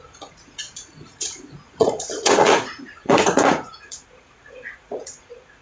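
Hands working power-supply wires: small clicks and taps, then three loud scraping rasps about two to four seconds in.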